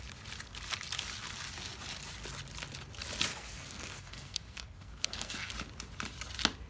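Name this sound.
plastic packaging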